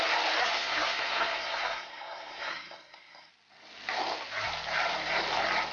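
Sliced onions and curry leaves sizzling in hot oil in a kadai while being stirred with a slotted spatula. The sizzle is loud and steady, drops away for a moment in the middle, then comes back strongly.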